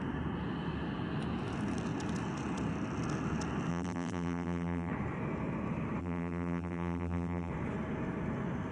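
Jet airliner engines heard as a steady low rumble from a jet climbing away after takeoff.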